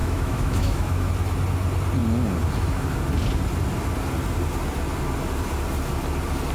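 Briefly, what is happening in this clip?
Inside a moving double-decker bus: steady low engine and road rumble, with a few faint clicks along the way.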